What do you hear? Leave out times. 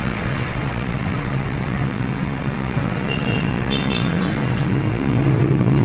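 Road traffic with motorcycles and cars passing and a steady rumble of tyres and engines.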